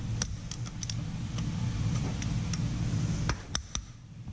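Screwdriver prying at the metal clips of an air-conditioner fan motor's housing: scattered sharp metal clicks and scrapes over a steady low rumble. The rumble drops away about three and a half seconds in.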